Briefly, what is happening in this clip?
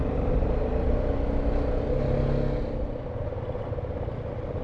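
BMW G310 GS single-cylinder motorcycle running steadily while ridden over a rough gravel track, its engine mixed with steady road and wind noise.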